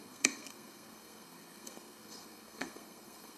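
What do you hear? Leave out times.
Scattered light taps and clicks of a baby's fingertips on a plastic high chair tray.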